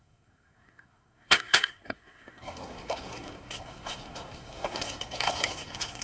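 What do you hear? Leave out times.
Polar Star high-pressure-air airsoft DMR firing single shots.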